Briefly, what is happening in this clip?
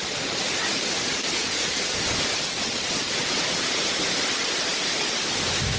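Steady hiss of hurricane rain and wind.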